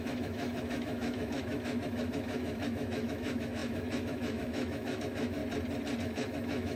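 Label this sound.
3D printer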